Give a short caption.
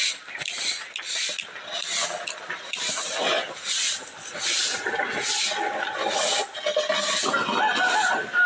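Grain being raked and swept across a concrete drying floor: dry, gritty scraping.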